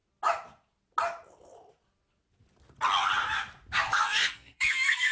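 A small dog barking: two short barks, then four longer, louder, shrill cries with a wavering pitch.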